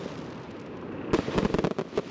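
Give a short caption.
Geisha 'Event Thunder and Roses' 120-shot firework compound cake firing in volleys.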